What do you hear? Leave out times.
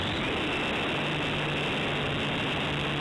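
Electric motor and propeller of a HobbyZone Super Cub RC plane picked up by a camera on the plane itself: a loud, steady rushing of prop and wind over the mic with a thin high motor whine.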